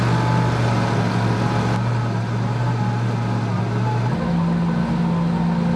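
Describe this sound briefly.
Ventrac 4500K compact tractor's Kubota diesel engine running steadily.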